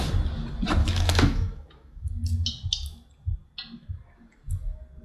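Biting into a piece of jerk chicken close to the microphone: soft, scattered mouth clicks and smacks, a few short ones in the second half.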